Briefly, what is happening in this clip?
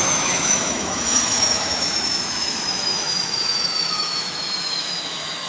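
Concorde's Rolls-Royce/Snecma Olympus 593 turbojet spooling down. A high whine falls steadily in pitch over a rushing jet noise that gradually fades.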